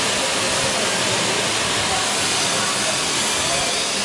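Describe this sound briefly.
Steady, loud hiss that changes little throughout, with a faint low hum beneath it.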